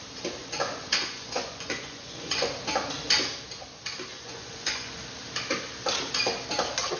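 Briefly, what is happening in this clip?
A metal spoon stirs and scrapes chicken pieces in an aluminium wok, clinking often against the pan over the sizzle of the meat frying in soy sauce. It goes quieter briefly.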